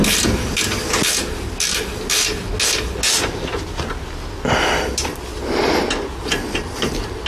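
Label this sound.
ratchet wrench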